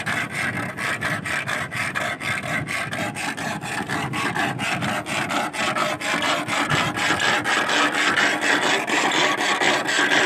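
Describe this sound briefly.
Iron rod (bakal) being rasped in a fast, unbroken rhythm to send noise into the seabed and drive sea worms (sasing) out of the sand.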